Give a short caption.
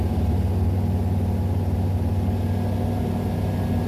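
Czech Sport Aircraft PS-28 Cruiser's Rotax 912 four-cylinder engine and propeller running steadily in flight. A constant low drone, heard from inside the cockpit.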